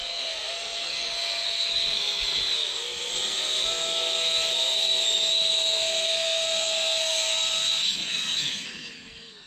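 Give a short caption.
Twin 120 mm electric ducted fans of an RC F-35B model jet whining at high power, growing louder as the model comes in low.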